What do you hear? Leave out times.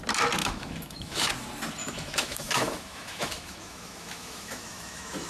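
A door being handled.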